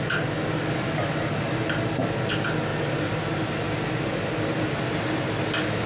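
A metal spoon presses and scrapes grated coconut into a greased metal tube pan, with a few light clicks of spoon against pan. A steady background hum runs underneath.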